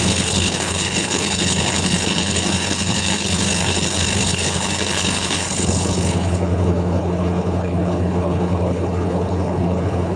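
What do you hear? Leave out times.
AC TIG welding arc on a cracked cast aluminium starter motor end case, from a Hobart Beta-Wave BW 320 welder.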